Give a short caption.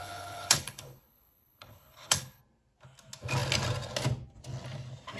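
Funai VIP-3000EE VHS player's tape mechanism.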